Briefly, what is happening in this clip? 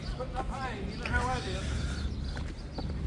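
Open-air background: faint voices of people talking at a distance over a steady low rumble, with a few scattered light knocks.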